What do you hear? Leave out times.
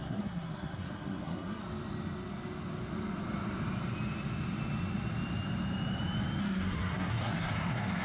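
Business jet's turbofan engines running on the runway and spooling up as it rolls for takeoff.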